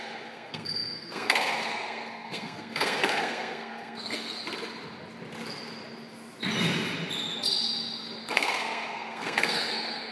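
Squash rally: the ball smacked by rackets and off the walls about every second or so, each hit echoing around the court, with short high squeaks of shoes on the wooden floor between hits.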